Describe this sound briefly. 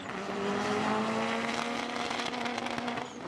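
Drag-racing cars accelerating hard down the strip. The engines rise steadily in pitch.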